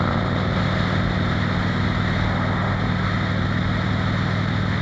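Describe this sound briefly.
Harley-Davidson Fat Bob's V-twin engine running steadily at highway cruising speed, heard from the handlebars with heavy wind and road noise over it.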